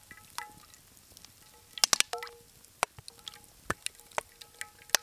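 Oil poured in a thin stream into a metal pan over a campfire, with scattered sharp crackles, a cluster of loud clicks about one and a half seconds in and a deep knock about three and a half seconds in. Faint steady ringing tones hang between the clicks.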